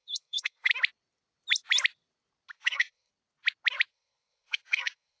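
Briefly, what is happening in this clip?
Common quail calling.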